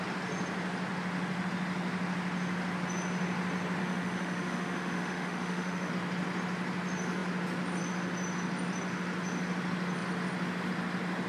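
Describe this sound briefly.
Steady machinery running, a constant low hum under an even rushing noise that holds without a break.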